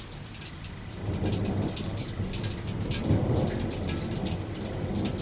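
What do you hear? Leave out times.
Steady rain.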